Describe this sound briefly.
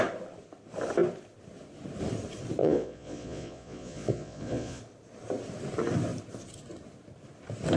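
A horse's stable rug being handled and moved about: fabric rustling in irregular bursts.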